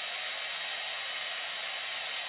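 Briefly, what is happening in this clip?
A steady, loud rushing noise with a faint high whine in it.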